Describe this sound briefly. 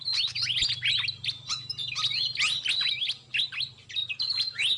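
Malaysian pied fantail calling in a busy, agitated chatter.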